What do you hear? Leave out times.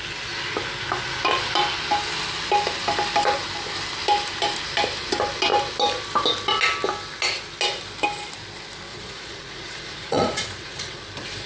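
Diced raw mango tipped from a steel bowl into a hot pan of spiced oil, sizzling. A wooden spatula scrapes and knocks against the bowl and pan in a run of quick clicks.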